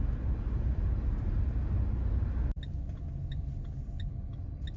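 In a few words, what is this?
car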